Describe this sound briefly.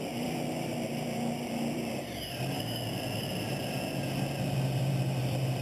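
PSI-blown 532-cubic-inch drag-racing engine running on an engine dyno.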